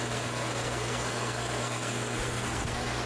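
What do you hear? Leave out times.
Metal lathe running steadily with a low motor hum.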